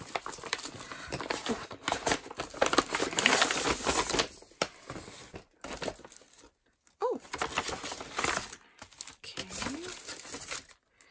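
Plastic mailer bag and clear plastic envelope crinkling and rustling as they are pulled open and handled. The crinkling is densest for the first four or five seconds, then thins to scattered rustles and taps with short pauses.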